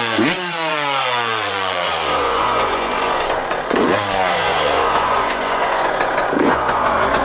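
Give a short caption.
Yamaha YZ125 two-stroke single-cylinder engine, just started for the first time, being blipped: about seven quick revs that each fall away again.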